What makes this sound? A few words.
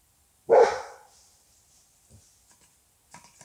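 dog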